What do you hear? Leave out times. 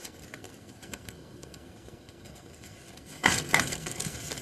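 Folded paper dragon puppet's jaws being snapped open and shut, making crisp paper clicks and rustles.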